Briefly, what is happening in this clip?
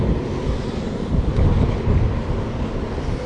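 Wind buffeting the microphone of a moving bicycle, over a steady hiss of rain and tyres on a wet road.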